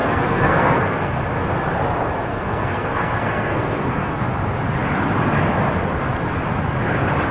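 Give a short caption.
Airbus A320-232's IAE V2500 turbofan jet engines: a loud, steady jet rumble as the airliner passes.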